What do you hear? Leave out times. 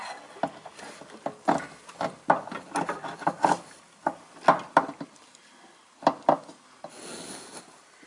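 Irregular light knocks, clicks and scrapes as a brake master cylinder with its plastic reservoir and bleed tubes is worked into place against the brake booster.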